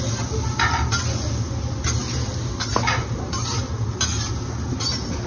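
Metal hibachi spatulas scraping and tapping on a hot flat-top teppanyaki griddle as fried rice is chopped and tossed, in repeated irregular strokes over steady sizzling.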